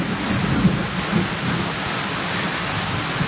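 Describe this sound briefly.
Heavy tropical rain pouring steadily onto flooded, puddled ground.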